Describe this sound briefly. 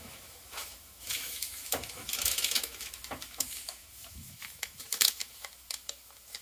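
Paper and a plastic zip bag being handled, crinkling and rustling in irregular bursts.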